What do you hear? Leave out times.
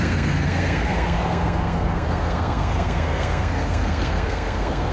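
Street traffic.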